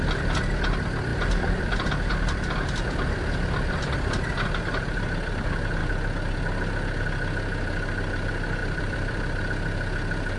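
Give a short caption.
Land Rover Defender 90 Td5's five-cylinder turbodiesel running at low revs as the truck crawls over a rocky dirt track, with a steady high whine over the engine.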